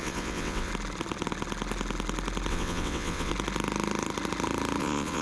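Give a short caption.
M12B miniature single-cylinder four-stroke model engine running with a fast, even firing beat.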